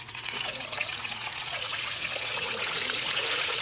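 Hot cooking oil sizzling as a piece of raw meat is lowered into it with tongs for deep-frying. The sizzle grows louder over the first couple of seconds, then holds steady.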